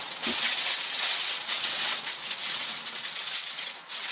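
Clear plastic wrapping crinkling and crackling as hands handle and pull at it, a dense, irregular crackle that starts abruptly.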